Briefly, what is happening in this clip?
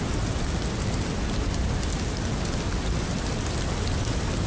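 Steady rain falling: an even hiss with many scattered, sharp drop ticks.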